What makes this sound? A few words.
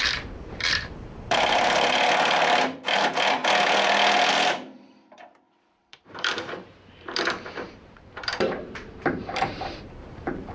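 ratchet wrench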